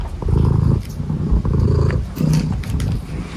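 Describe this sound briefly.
Domestic cat purring faintly at close range, in repeated soft swells.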